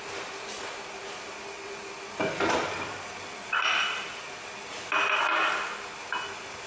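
Metal pots and pans clinking and knocking a few times at irregular intervals, some strikes ringing briefly, the loudest cluster about five seconds in, over a faint steady hum.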